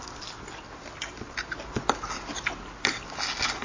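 Close-miked chewing of rice and boiled vegetables, with light scattered clicks of spoons and forks against ceramic plates.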